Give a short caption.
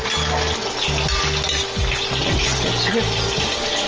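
Hot cooking oil sizzling and crackling steadily in a frying pan, with scattered sharp pops.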